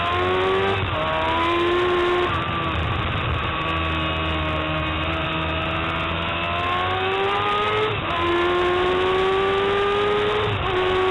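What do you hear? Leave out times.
Yamaha R6 inline-four sport-bike engine heard on board at high revs on track, its pitch climbing under acceleration and falling back several times as the throttle closes and gears change.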